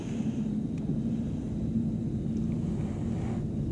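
Steady low hum of a boat motor, with no change in pitch.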